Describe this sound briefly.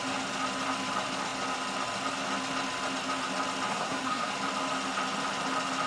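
Storm Vulcan 15A crankshaft grinder's motors running steadily: a constant mechanical hum with a steady high whine over it.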